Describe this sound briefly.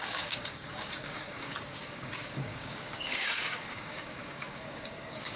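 Leaves and branches of a calamansi tree rustling as fruit is picked by hand, with a few short high animal calls.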